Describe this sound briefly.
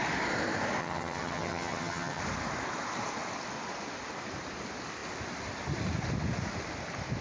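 Fast-flowing floodwater of the swollen River Lugg rushing past a bridge wall: a steady, even rush.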